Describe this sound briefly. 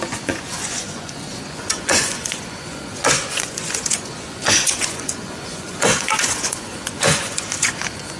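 Machete chopping a wooden pole.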